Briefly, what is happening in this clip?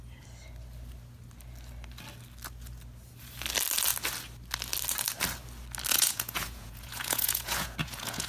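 Foam-bead slime (glue slime packed with foam beads) being stretched, squeezed and poked by hand, crackling and crunching in irregular bursts as the beads pop and the slime tears.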